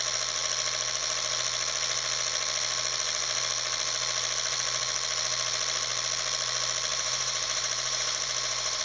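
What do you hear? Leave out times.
Home-movie film projector running: a steady mechanical whir from its motor and film transport.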